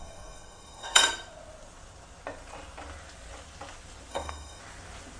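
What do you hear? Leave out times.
Wooden spatula stirring soya granules into a sizzling spinach and tomato curry in a nonstick pan.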